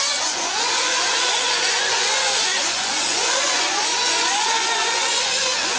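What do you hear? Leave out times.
Several 1/8-scale nitro RC buggy engines, two-stroke glow engines, running at racing speed. They rev up and back off over and over, so their whines keep rising and falling in pitch and overlap one another.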